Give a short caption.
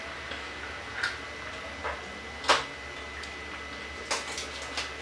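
A few light, scattered clicks and taps.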